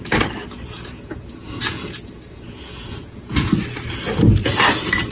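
Scattered small clicks, taps and knocks of a hot glue gun and small parts being handled on a workbench, busier near the end with one dull thump.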